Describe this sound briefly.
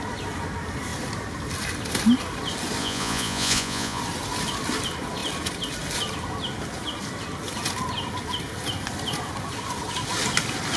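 Macaques moving over dry leaf litter.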